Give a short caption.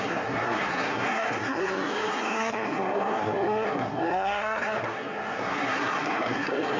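Car engine held at high revs through a long burnout, its pitch wavering up and down as the throttle is worked, with the rear tyres spinning and squealing on the pavement.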